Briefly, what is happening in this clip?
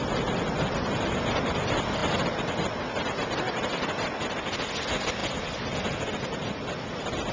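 Ocean surf washing up the beach.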